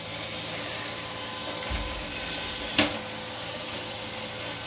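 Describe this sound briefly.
Neato D7 robot vacuum running.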